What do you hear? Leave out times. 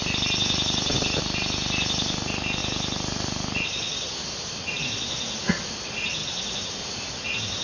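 Forest insects keep up a steady, rhythmically pulsing high-pitched trill.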